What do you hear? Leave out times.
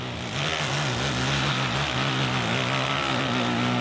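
Hill-climb motorcycle engine revving hard as the bike climbs a steep dirt slope, its pitch rising and falling with the throttle.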